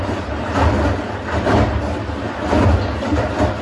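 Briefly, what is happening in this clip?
Siemens front-loading washing machine's drum starting to turn during the rinse cycle.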